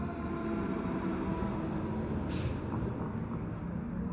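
Fire engine's air horns sounding a chord of several steady notes, dying away about one and a half seconds in, over the rumble of the 2012 KME pumper's engine. A short hiss of air comes near the middle, and a single steady horn-like tone starts near the end.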